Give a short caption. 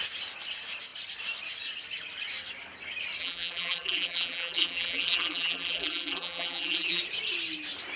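A flock of budgerigars chattering and warbling, a dense, unbroken stream of high chirps.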